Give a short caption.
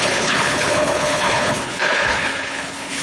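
Richpeace two-head bar tacking machine running: a steady mechanical whine in two long stretches over a constant hum, with clusters of sharp clacks and knocks between them.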